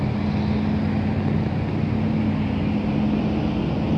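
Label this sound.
engine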